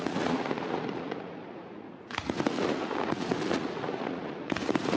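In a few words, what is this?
fireworks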